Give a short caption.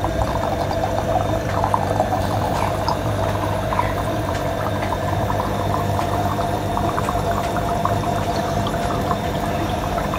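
DIY protein skimmer running: water splashing and gurgling steadily out of its outlet into the tank, with fine crackling bubble noise and a steady low hum underneath.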